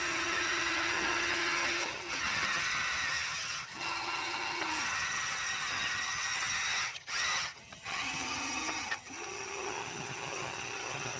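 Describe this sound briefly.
Electric gear motors of a Huina radio-controlled toy excavator whirring as it swings, tracks and works its arm.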